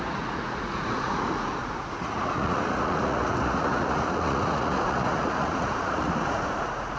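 Small waves washing up a sandy beach: a steady rushing surf that swells about two and a half seconds in and eases near the end.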